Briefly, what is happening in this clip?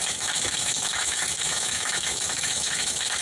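A thin waterfall pouring down a stone wall and splashing onto the rocks and a person standing under it: a steady rush of splashing water.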